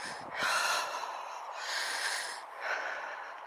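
A person's breathing close to the microphone: a few breaths in and out, the loudest about half a second in.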